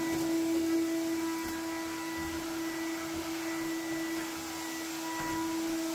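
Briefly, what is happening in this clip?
Singer stick vacuum cleaner running steadily: an even motor whine that holds one pitch over a strong hiss of rushing air.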